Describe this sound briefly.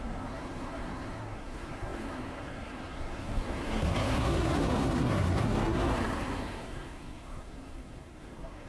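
Surf on a sandy beach: a steady wash of waves.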